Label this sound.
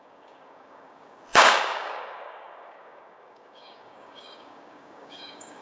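revolver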